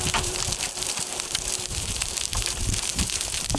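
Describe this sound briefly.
Gusty wind buffeting the microphone in heavy, uneven rumbles.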